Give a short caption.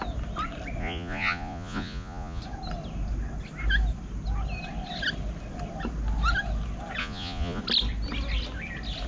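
Many small birds chirping and calling at once, short high notes overlapping continuously, with a lower wavering call repeating underneath.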